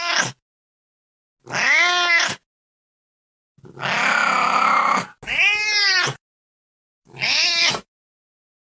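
Domestic cat meowing five times, each meow rising and then falling in pitch. The third call, about three and a half seconds in, is longer and raspy.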